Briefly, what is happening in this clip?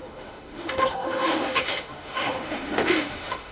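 Steel drain wire with a hooked tip rubbing and scraping against the porcelain toilet trap in irregular strokes as it is worked and drawn up, fishing for a toothbrush lodged in the trap.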